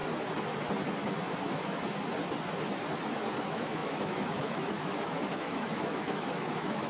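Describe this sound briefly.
Waterfall: a steady, unchanging rush of falling water.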